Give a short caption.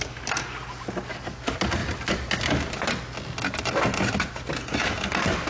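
Hard plastic door-sill trim panel of a C5 Corvette being slid and pressed back into place.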